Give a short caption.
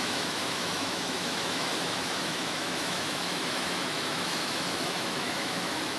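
Steady, loud rushing noise of a running poultry processing line as the shackled birds pass along the overhead conveyor.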